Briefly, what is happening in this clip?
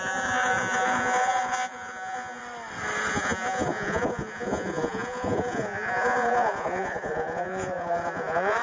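Two-stroke Polaris RMK snowmobile engines revving hard on a hill climb, their pitch rising and falling with the throttle.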